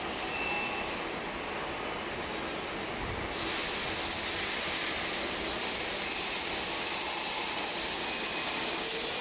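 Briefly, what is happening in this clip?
Steady machinery noise in an industrial robot workshop.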